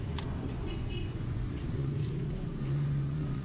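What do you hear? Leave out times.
Steady low hum of a nearby engine running.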